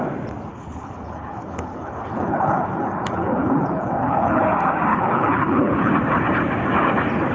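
Jet engines of aerobatic display jets flying past: a steady rushing noise that grows louder about two and a half seconds in and stays loud.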